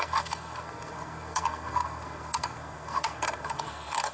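Sharp plastic clicks and rattles from a Nerf Deploy CS-6 dart blaster being handled while its magazine is changed and it is readied to fire: about ten separate clicks at irregular intervals.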